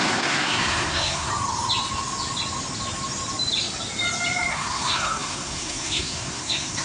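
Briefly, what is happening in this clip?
Outdoor ambience of short bird chirps and calls over a steady background hiss.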